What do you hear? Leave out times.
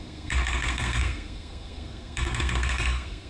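Computer keyboard keys tapped in quick runs.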